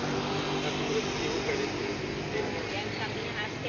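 Steady outdoor traffic noise with an engine running, and people talking in the background toward the end.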